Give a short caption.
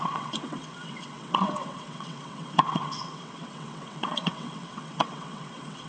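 Tennis balls struck by rackets and bouncing on a hard court during a rally.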